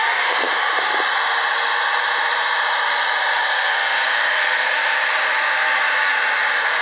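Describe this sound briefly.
Radio-controlled model Caterpillar 973D track loader driving, a steady whine from its motors and gearing. The pitch rises and falls over and over as it speeds up and slows, with a few scattered clicks.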